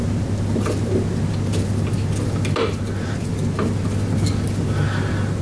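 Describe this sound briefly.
Metal clinks and knocks from a cross-head screwdriver and the mower's handle parts as a screw is loosened and taken out of the lower handle mounting.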